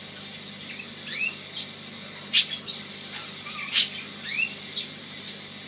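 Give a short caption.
Domestic canary chirping in the background.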